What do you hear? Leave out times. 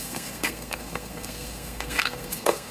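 Hands handling a plastic rear-view mirror monitor and its cables: scattered small clicks and rubbing.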